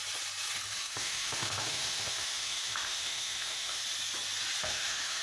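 Marinated beef bulgogi with sliced onion and carrot sizzling steadily in an oiled non-stick frying pan, the sizzle starting as the meat goes in, with a few light knocks as it is spread out by hand.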